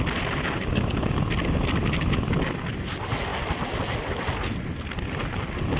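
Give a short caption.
Wind buffeting the microphone of a moving motorcycle, with the bike's engine and road noise running underneath; the rush swells louder a few times.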